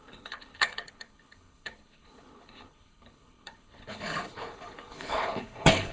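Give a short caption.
Handling noise from a TV power-supply circuit board being worked on a wooden tabletop: rubbing and scattered light clicks.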